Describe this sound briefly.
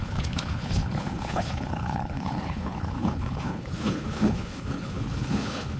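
Tuxedo kitten purring loudly and steadily, a close, low rumble.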